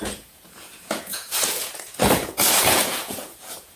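Handling noise as things are moved and set down: a few soft rustles and knocks, then two louder knocks about half a second apart a little past the middle.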